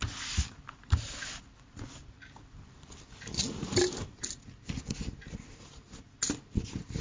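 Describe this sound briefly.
Rustling and crinkling of a black non-woven fabric carry bag being handled, in uneven bursts, with a few sharp clicks as small lighter accessories are set down on paper.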